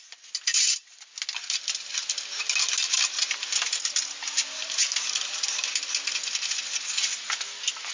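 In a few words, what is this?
scooter reassembly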